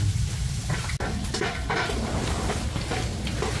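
Pork sizzling in a grill pan over a charcoal brazier, with a few sharp clicks of metal tongs against the pan.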